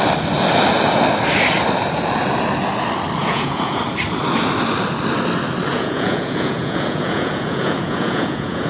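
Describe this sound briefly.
Clayton & Lambert Model 238 brass gasoline blowtorch burning.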